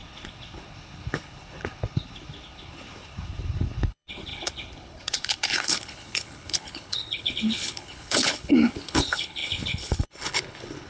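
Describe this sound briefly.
Rustling and crackling of leaves and brush, with irregular snaps and knocks.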